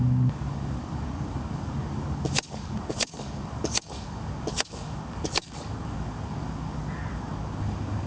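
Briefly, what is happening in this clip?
Sub-12 ft-lb .177 PCP air rifles firing slugs.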